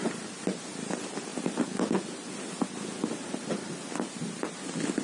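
A domestic cat purring softly while being stroked, with irregular small clicks and rustles over the purr.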